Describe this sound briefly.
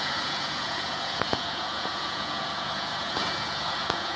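Crown MCH 2000 combine harvester's diesel engine running steadily.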